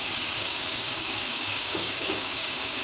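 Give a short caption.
Steady sizzling hiss of minced meat, onions and meatballs frying in a wok with oyster sauce.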